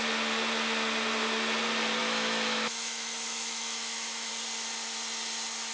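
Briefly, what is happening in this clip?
The rusty steel blade of a drawknife is rubbed by hand with folded sandpaper in steady strokes to take off the rust.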